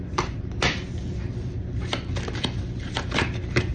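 Tarot deck being shuffled by hand: a series of sharp card snaps, the loudest about a second in.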